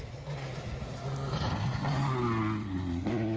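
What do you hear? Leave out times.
Rally car approaching flat out on a gravel stage and passing close by.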